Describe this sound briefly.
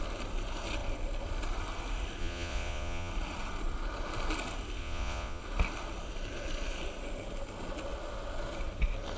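Longboard wheels rolling on asphalt.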